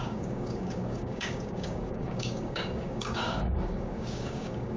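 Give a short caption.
Close-up quiet eating sounds.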